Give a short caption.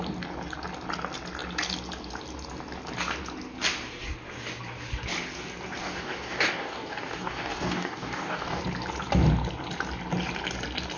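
Gravy simmering in a steel pot, a steady watery hiss with bubbling, as it is spooned and poured over stuffed green bell peppers.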